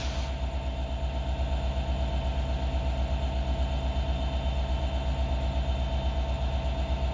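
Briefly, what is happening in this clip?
EMD 710 two-stroke diesel engine of a BNSF SD70ACe locomotive running steadily after a cold start.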